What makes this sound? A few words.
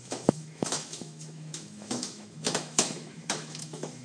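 horse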